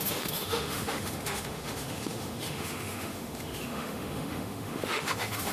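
Dog panting while trotting alongside, over footsteps scuffing and crunching through dry leaf litter and dirt on a trail. One sharp click sounds about one and a half seconds in.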